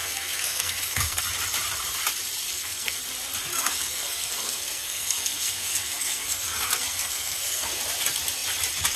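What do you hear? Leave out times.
Several battery-powered Plarail toy trains running together on plastic track: small motors whirring and wheels and plastic cars rattling and clicking over the track.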